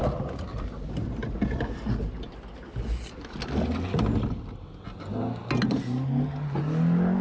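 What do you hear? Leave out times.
Low rumbling wind noise on the microphone with a few sharp knocks.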